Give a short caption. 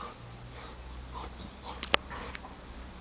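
Large dog playing rough with a rope toy: scattered soft clicks and rustles of the toy and paws.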